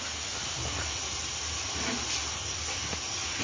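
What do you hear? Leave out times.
Steady hiss of steam escaping from a makeshift tin steaming box, with a few light clicks.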